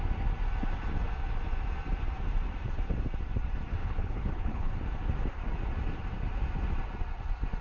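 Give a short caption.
Wind buffeting the microphone of a handlebar-mounted camera on a road bike riding at speed, with tyre and road noise underneath: a loud, steady, flickering low rumble that does not let up.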